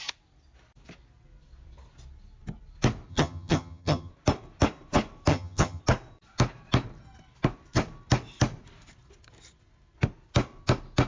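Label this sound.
hammer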